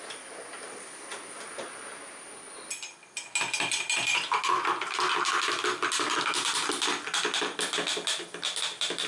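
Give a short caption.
Mr. Butler home soda maker carbonating water.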